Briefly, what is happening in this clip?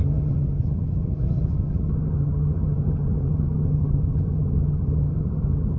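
In-cabin sound of a 2020 Mercedes-Benz C200 Coupé on the move: its 1.5-litre four-cylinder petrol engine and tyre and road noise make a steady low rumble.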